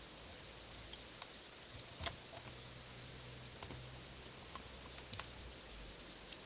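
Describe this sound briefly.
Scattered plastic-on-metal clicks and light scrapes of a 3D-printed macro extension ring being handled, twisted and fitted onto a Canon EOS camera's bayonet lens mount, with a few sharp clicks.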